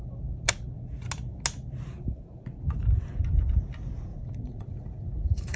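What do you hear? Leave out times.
Handling noise while a Dexcom glucose sensor is being changed.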